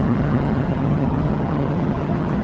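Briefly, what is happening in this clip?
Paint spray booth's air-handling fans running with a loud, steady rushing noise and a low, constant hum, the booth heating up to temperature.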